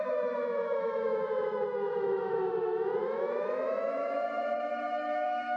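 Outdoor tornado warning siren sounding: its pitch sinks slowly for about three seconds, climbs back up, then holds steady in the wail of a tornado alert.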